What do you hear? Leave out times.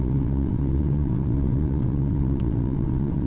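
Steady cabin noise of a Boeing 737-800 airliner in flight, heard from a window seat: a constant deep rumble of the CFM56 engines and rushing air, with a faint steady hum over it.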